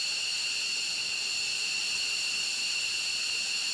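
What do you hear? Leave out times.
F-15 fighter jet engines idling on the flight line: a steady, unchanging high-pitched whine made of several fixed tones.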